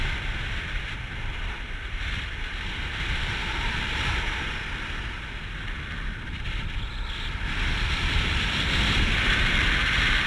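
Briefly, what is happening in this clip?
Airflow rushing over an action camera's microphone during paraglider flight.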